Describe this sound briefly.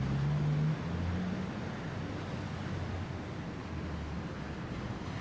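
Gusty wind rushing over the microphone and choppy river water washing, a steady loud rush.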